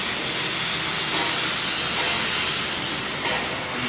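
Steam locomotive venting steam: a steady, continuous hiss.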